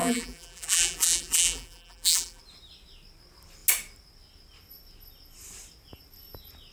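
An infant's cry for about a second, then five sharp, loud clicks spread over the next three seconds, followed by near silence.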